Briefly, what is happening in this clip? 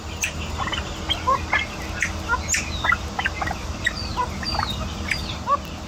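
Golden pheasants in a pen calling: many short chirps and clucks overlap throughout, with sharp, loud chips now and then.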